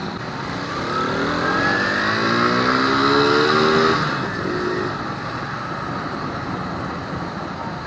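Suzuki GS-150's single-cylinder four-stroke engine accelerating under way, its pitch rising for about four seconds before easing off, with steady road and wind noise underneath.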